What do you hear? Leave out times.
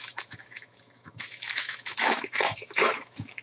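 Clear plastic wrapper of a trading-card pack being torn and peeled open by hand, crinkling and crackling.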